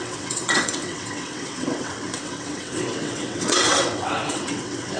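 A few light metallic clinks and knocks of steel kitchen vessels, the sharpest and loudest a little before four seconds in, with a short ring after it, over a faint background hiss.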